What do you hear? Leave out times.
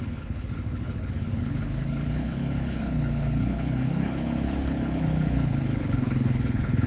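Motorbike engine running close by, its pitch shifting up and down as it grows louder.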